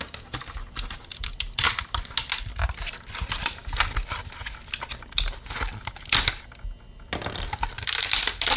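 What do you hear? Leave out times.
Red PETG tree supports being snapped and pulled off a PLA 3D print by hand: an irregular run of sharp plastic cracks and snaps as the supports break away from the print.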